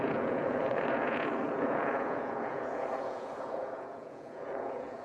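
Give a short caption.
F-22 Raptor's twin Pratt & Whitney F119 turbofan engines in flight overhead.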